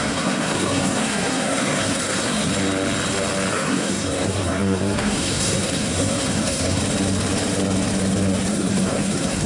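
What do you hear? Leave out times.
HAL Cheetah (SA 315B Lama) light turboshaft helicopter running on the ground with its rotor turning. Steady, loud rotor and engine noise with a thin high turbine whine over it.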